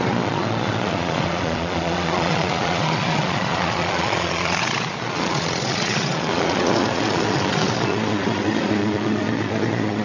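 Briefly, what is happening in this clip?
Classic cars driving past one after another at slow parade pace, their engines running steadily.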